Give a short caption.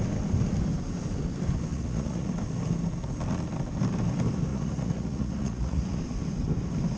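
Wind buffeting the microphone of a camera on a moving dog sled, a steady low rumble mixed with the sled gliding over snow.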